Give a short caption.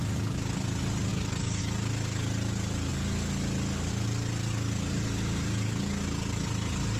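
Small wooden boat's engine running steadily under way, with the rush of water and spray off the hull as it crosses rough sea.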